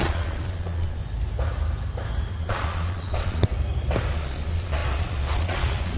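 A steady high insect drone, with soft rustling steps in grass and leaf litter coming again and again, over a low rumble.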